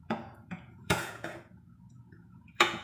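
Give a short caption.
A metal spoon clinking against a stainless steel pot while scooping chicken out of its broth: about seven sharp clinks in two bursts, a short pause between them.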